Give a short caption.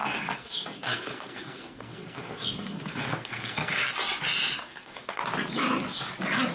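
Shetland sheepdogs play-fighting.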